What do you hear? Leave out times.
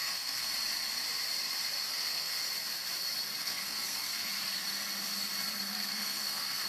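Large band saw running and cutting through a dry log: a steady, loud, high hiss of the blade in the wood over the motor's hum.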